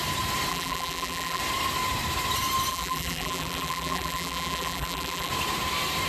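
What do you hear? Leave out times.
Rice-loading conveyor machinery running steadily, with a constant high whine over a continuous rushing noise.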